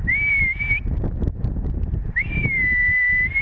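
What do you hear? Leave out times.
Two high whistled notes.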